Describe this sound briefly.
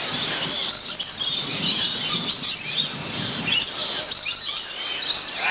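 A dense chorus of many birds chirping and calling high-pitched, steady throughout.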